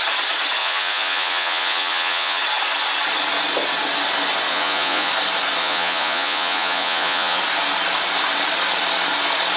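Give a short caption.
Transparent 3D-printed nutating-disk air engine running on compressed air.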